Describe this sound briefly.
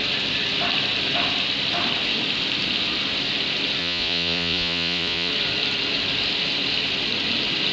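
Chicken and potato curry simmering in a karahi after hot water is added, with a steady bubbling sizzle.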